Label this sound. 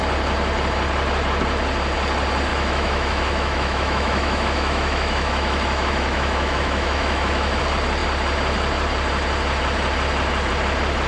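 truck engine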